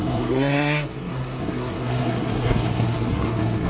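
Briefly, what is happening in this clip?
Pontiac Sunfire hornet-class dirt race car's four-cylinder engine heard from inside the car while racing.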